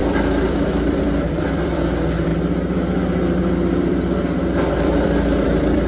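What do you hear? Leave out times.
Lumag Rambo HC10 petrol garden chipper-shredder running at a steady speed while leafy branches are fed into its hopper and chewed up by the cutters.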